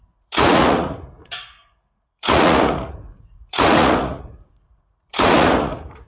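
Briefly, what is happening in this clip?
Semi-automatic UKM belt-fed rifle in 7.62x54R firing Wolf LVE 148-grain light ball.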